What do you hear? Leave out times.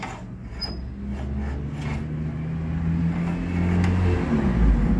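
A screwdriver scrapes and taps on the metal terminals of a microwave oven's high-voltage capacitor, over a low hum.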